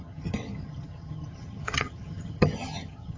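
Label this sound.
rooster, cleaver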